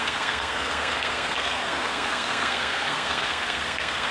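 Shredded potato strands deep-frying in a large steel wok of hot oil: a loud, dense, even sizzle as the freshly rinsed and drained strands go into the oil. It stops abruptly near the end.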